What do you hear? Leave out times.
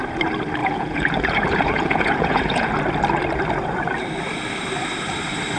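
Scuba diver breathing through a regulator underwater.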